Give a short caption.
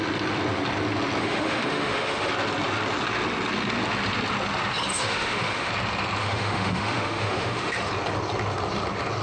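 OO gauge model train running along the layout's track.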